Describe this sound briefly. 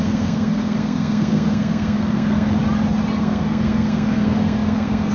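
Steady low mechanical drone of fairground ride machinery running, a constant hum that does not rise or fall.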